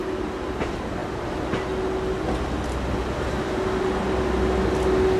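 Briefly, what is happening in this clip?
A train passing at close range: the EF81 electric locomotive hauling the 205 series electric train set.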